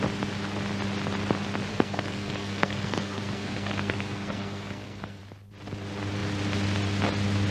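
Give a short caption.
Background noise of an old 1940s film soundtrack: a steady hum under hiss with scattered faint crackles.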